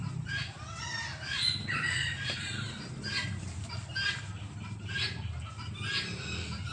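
A bird calling in short, repeated calls, about one a second, over a steady low hum.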